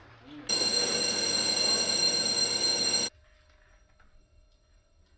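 An electric bell rings loudly and steadily for about two and a half seconds, starting about half a second in and cutting off sharply.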